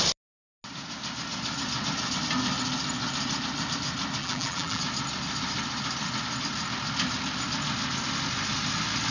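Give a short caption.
Tractor engines running steadily at a distance over a constant hiss.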